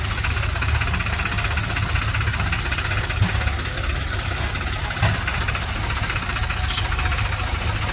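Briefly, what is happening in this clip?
Sonalika DI 740 tractor's diesel engine running steadily with a low rumble while it works the hydraulic tipper, raising a trailer full of soil and tipping the load out.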